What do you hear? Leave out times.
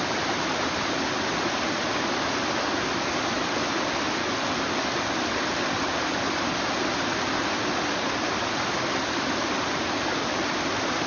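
Steady rushing of river water pouring over an inflatable rubber weir into white water below.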